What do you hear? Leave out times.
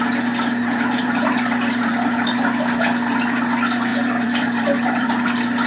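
A steady low hum with an even hiss over it, unchanging throughout, with a few faint scattered ticks.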